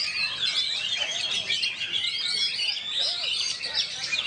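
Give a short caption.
Many caged oriental magpie-robins (kacer) singing at once in a contest: a dense, continuous overlap of quick whistles, chirps and trills, with faint crowd voices beneath.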